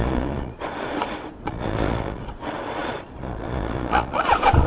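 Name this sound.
motorcycle engine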